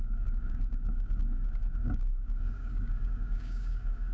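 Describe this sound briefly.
Off-road vehicle engine running steadily while driving slowly over a rough dirt-and-gravel track, with a heavy low rumble, a steady high whine, and frequent knocks and rattles from the bumps.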